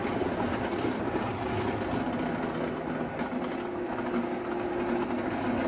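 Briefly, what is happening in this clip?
Class 37 diesel-electric locomotive 37037 with its English Electric 12CSVT engine, running loud and steady as it moves slowly past.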